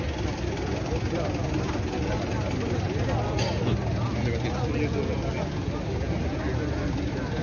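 A heavy engine running steadily at idle, with the chatter of a crowd of voices over it.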